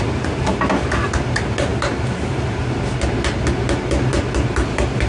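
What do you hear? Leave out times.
Wooden rolling pin knocking against a marble slab and the edges of a folded block of puff pastry dough as it is squared up.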